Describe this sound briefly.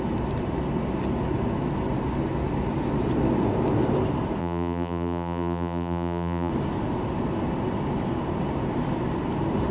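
Cabin noise inside a Boeing 737-900ER moving on the ground: a steady low rumble of the CFM56 jet engines running and the airframe rolling.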